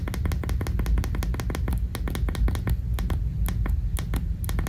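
iPhone 15 Pro action button pressed again and again through the Mous Clarity case's raised button cover: a rapid run of sharp clicks, many a second, with a steady low hum underneath.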